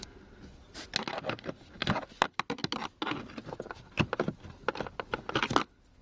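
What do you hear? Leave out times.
Plastic dashboard trim cover on a Mercedes-Benz W202 being pried loose with a plastic trim tool: irregular clicks, scrapes and rattles of plastic on plastic.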